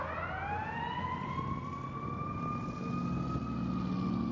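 Fire engine siren winding up, its pitch rising over about two seconds and then holding steady as the truck pulls away, over the low rumble of the truck's engine.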